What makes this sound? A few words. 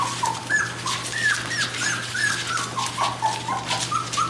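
puppies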